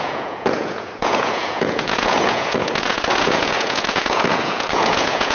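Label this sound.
fireworks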